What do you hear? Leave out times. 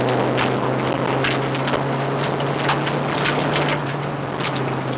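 Rally car engine under hard load, heard from inside the cabin.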